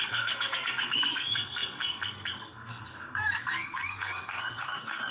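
Mixed birdsong of Eurasian tree sparrow fighting calls and a cucak jenggot (grey-cheeked bulbul). Fast, harsh chattering runs for the first two and a half seconds, then after a brief lull comes a run of loud arching notes, about three a second, which cuts off suddenly just before the end.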